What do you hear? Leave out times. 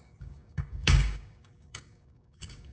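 A series of sharp plastic-and-metal clicks and knocks.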